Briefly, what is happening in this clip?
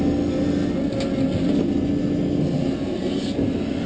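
Caterpillar 320D excavator's six-cylinder diesel engine running under load, its pitch shifting as the hydraulics work the boom, swing and bucket, with a faint whine that rises and falls several times.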